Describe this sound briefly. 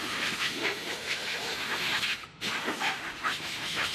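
Hand deburring tool scraping around the edge of a freshly cut round hole in sheet metal, in long passes with brief breaks between them.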